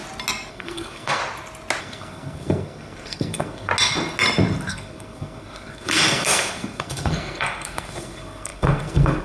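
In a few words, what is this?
dishes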